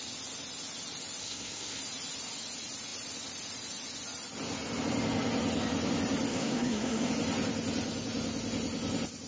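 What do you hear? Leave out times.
Automatic multi-stage industrial parts-cleaning machine running: a steady loud hiss of spraying and blowing air over a machine hum.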